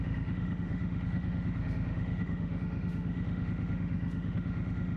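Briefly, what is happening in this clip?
Triumph Bonneville Bobber Black's 1200 cc parallel-twin engine running at a standstill.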